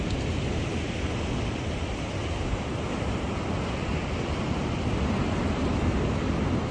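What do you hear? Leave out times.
Waves breaking on a sandy beach: a steady, unbroken wash of surf.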